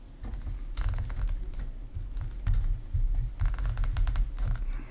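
Hands handling and posing a 1/6 scale action figure on its stand: a quick run of small plastic clicks and rustles, with one louder knock about two and a half seconds in.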